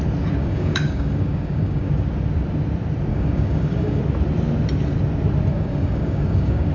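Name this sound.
fork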